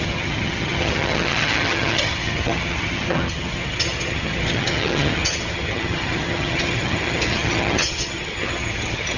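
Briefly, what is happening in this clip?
Hand glass cutter scoring a sheet of stained glass.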